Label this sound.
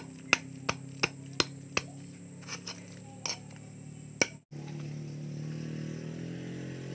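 hammer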